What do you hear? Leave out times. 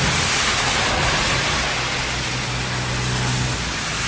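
Traffic on a wet road in the rain: tyre hiss of passing cars swelling and easing over a steady rain noise.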